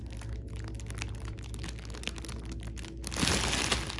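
Clear plastic sleeve of small zip bags full of diamond-painting drills crinkling as it is handled and turned, with scattered small crackles and a louder rustle about three and a half seconds in.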